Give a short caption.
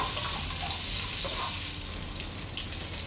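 Onions, garlic and whole peppercorns sizzling steadily in hot oil in a pot, with a spatula scraping and stirring through them.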